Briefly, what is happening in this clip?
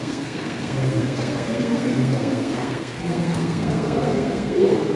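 Indistinct voices of people talking, over water trickling down cave flowstone and dripping into a pool.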